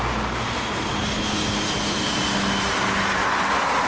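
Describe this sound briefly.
Variobahn low-floor tram waiting at a stop under steady street and traffic noise.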